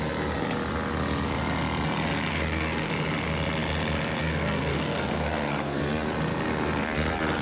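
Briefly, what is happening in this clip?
Motor vehicle engines running without a break, traffic noise with motorcycles likely among it.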